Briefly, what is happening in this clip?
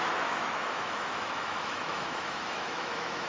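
Road traffic on a city street.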